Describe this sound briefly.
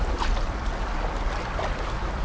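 Steady wind rumbling on the microphone across open moorland, with scattered rustles and small clicks from a hiker's waterproof jacket and backpack as she moves.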